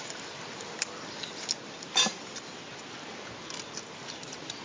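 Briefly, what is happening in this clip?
Large cooked shrimp being eaten by hand: irregular sharp cracks and crunches as the shells are broken apart and peeled, with chewing and mouth sounds.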